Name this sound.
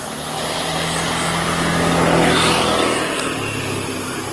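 vehicle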